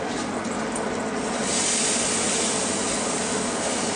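Kitchen extractor hood fan and a hot-air fryer's fan running together: a steady rushing noise with a low motor hum.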